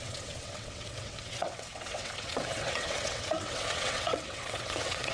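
Chopped onions and carrots frying in oil in a stainless steel pot with a steady sizzle while a wooden spoon stirs them, knocking against the pot a few times.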